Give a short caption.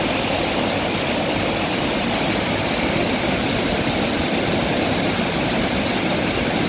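Hraunfossar's many small waterfalls, spring water spilling out of lava rock into a glacial river, making a steady rushing of water.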